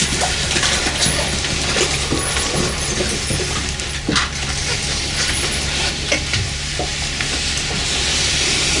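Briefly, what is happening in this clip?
Felt-tip marker drawn across flip-chart paper.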